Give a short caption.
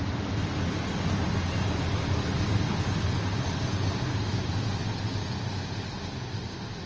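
Freight train of tank wagons rolling through the station behind a Siemens Vectron electric locomotive, with a continuous noise of wheels on rail.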